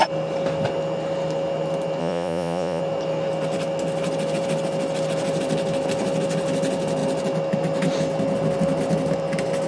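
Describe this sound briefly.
Cordless drill boring through a small plastic part on a wooden block, in several short loud bursts.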